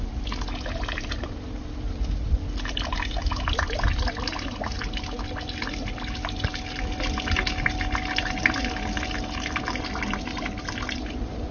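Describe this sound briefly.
Rain dripping and rainwater trickling in uneven spells.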